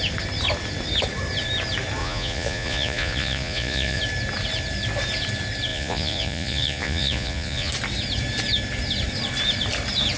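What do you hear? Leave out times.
Chickens calling in a yard.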